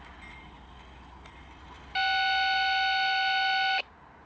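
Diesel locomotive's five-chime air horn sounding one steady blast of about two seconds, starting about one and a half seconds in and cut off sharply, over the low rumble of the slowly approaching GE ES44DC.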